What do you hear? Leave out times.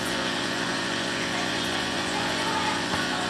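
Aquarium pump or filter running steadily: a constant electric hum under an even hiss of moving water.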